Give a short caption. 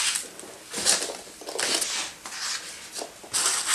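Polystyrene packing peanuts and plastic wrapping handled by hand: repeated bursts of rustling and crinkling.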